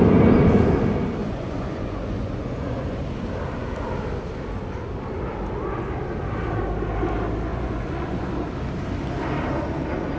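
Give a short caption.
Airbus A320 jet engines climbing out after takeoff, a loud steady roar.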